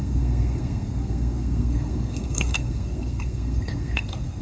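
A plastic Hot Wheels Color Reveal toy monster truck handled in the fingers: a few light plastic clicks and rubs in the second half, over a low steady hum.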